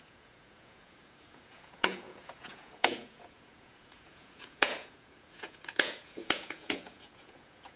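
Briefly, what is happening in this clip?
Scattered sharp clicks and knocks of a glass tarantula enclosure's lid being handled and opened, some single, some in quick clusters of two or three.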